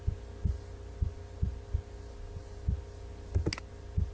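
Dull low thumps at irregular intervals, about eight of them, over a steady low electrical hum, with one sharper click about three and a half seconds in.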